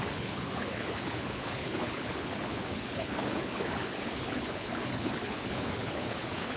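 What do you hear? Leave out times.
A shallow rocky stream rushing steadily over and around boulders, a constant noise of flowing water.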